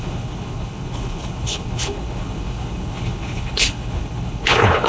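A pen scratching briefly on a paper pad as a number is written, then a few light clicks and a sharp tick, and near the end a short rustle of folded paper slips being handled in a small box.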